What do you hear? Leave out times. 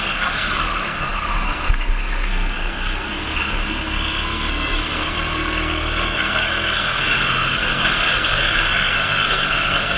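Electric go-kart running flat out, heard from the driver's seat: a motor whine that rises and falls in pitch with speed through the corners, over steady tyre and wind noise, with a few short knocks.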